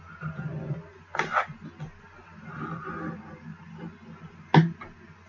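Scoring tool drawn along the grooves of a scoring board over cardstock, a faint scraping, with sharp taps and clicks as the card and tool are set against the board, once about one and a half seconds in and again near the end.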